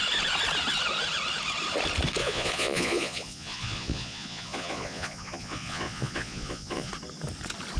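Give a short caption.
Baitcasting reel running.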